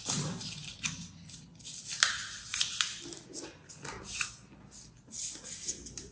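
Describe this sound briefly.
Paper dollar bill rustling and crinkling as it is folded and creased by hand, with fingers pressing and sliding along the folds.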